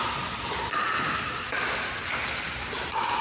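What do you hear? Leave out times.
About five sharp knocks, irregularly spaced, each leaving a short ringing tone that dies away.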